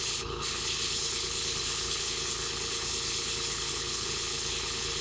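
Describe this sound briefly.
Airbrush spraying paint: a steady hiss of air broken by many short pauses between passes, over a steady low hum.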